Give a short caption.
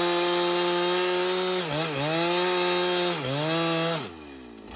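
Husqvarna 395XP two-stroke chainsaw cutting wood at high revs, its pitch dipping and recovering several times.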